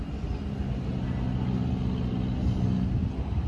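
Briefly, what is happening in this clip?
Low, steady rumble of a motor engine heard over outdoor ambience.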